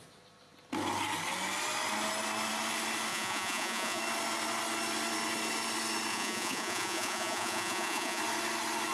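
Countertop electric blender switched on about half a second in, its motor spinning up over about a second to a steady high-speed whir as it blends rambutan into juice.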